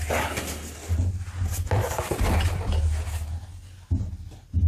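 Handling noise as a pistol and its packaging are lifted and moved: rubbing and rustling with several knocks, the sharpest about two seconds in.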